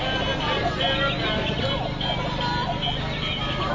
London, sunday morning, market on Middlesex Street, market stall selling toys with sound
City of London, UK, 3 October 2010, 11:00